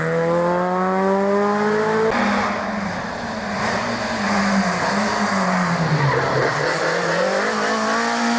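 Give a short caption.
Rally cars passing one after another at speed on a tarmac stage. Their engine notes climb hard under acceleration and drop sharply at gear changes and lift-offs.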